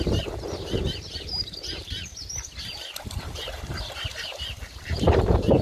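A flock of domestic ducks and geese on a pond, calling with many short quacks and chatters throughout. A louder, low rush of noise comes near the end.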